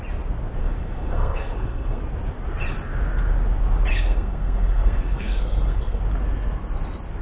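A crow cawing about five times, roughly one caw every second and a quarter, each call falling in pitch, over a steady low rumble.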